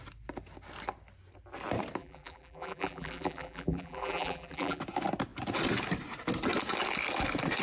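Packaging of a new car part being handled and opened: plastic wrapping crinkling and rustling, with scattered knocks, busiest in the second half.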